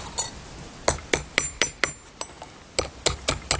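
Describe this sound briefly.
Sharp metallic hammer taps on copper being cold-forged into jewelry: three spaced taps.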